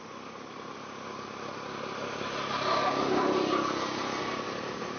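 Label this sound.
motor vehicle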